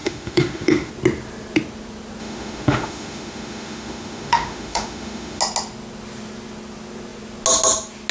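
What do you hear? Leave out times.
Metal measuring cup and measuring spoon clinking and tapping against glass jars and a stainless steel stand-mixer bowl while flour and baking powder are scooped and tipped in.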